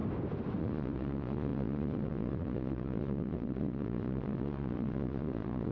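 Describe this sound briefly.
A car driving at a steady speed: an even rumble of tyre and wind noise, with no changes in speed or separate events.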